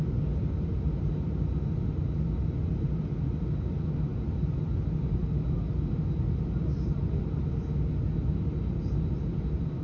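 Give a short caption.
Steady low rumble inside the cabin of an Airbus A319 on the ground during taxi, its jet engines running at low power with a steady hum over the cabin noise.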